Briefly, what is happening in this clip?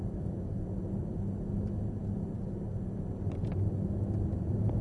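Cadillac CTS-V's V8 running at part throttle with tyre and road noise, heard from inside the cabin.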